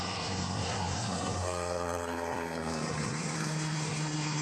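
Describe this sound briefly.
Verner Scarlett 9S nine-cylinder radial engine running on a ground test stand, its propeller turning.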